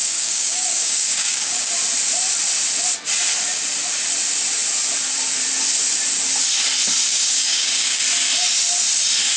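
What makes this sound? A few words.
airbrush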